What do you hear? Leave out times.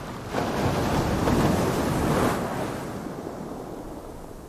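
Ocean waves washing in.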